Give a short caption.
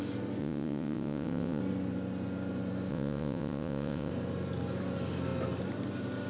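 Hydraulic excavator's diesel engine running steadily under load as the bucket digs and lifts wet clay, with a couple of short stretches of added hiss.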